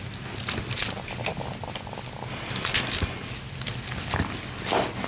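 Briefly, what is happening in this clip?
Close-miked hand handling: scattered sharp clicks and soft skin-and-fabric rustles as a chiropractor works a person's hand and fingers.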